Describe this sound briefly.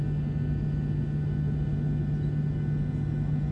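Airliner cabin noise while taxiing: the steady drone of the jet engines heard inside the cabin, a strong constant low hum with several faint steady higher tones above it.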